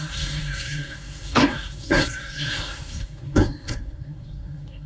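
Tap water running into a bowl of parboiled kumquats at a kitchen sink, fading out about three seconds in. A few sharp knocks of the bowl and colander against the sink, the loudest about one and a half seconds in. A steady low hum runs underneath.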